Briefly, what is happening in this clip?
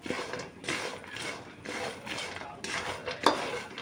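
Fried peanuts being stirred and scraped around a pan with a slotted spatula.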